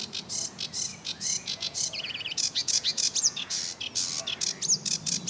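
Sedge warbler singing: a fast, jumbled stream of scratchy chattering notes mixed with a quick warbled trill and several down-slurred whistles.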